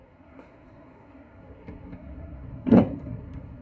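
Handling noise on the recording phone: after a quiet stretch, muffled knocks and rustles as the phone is handled, the loudest about three seconds in and another about a second later.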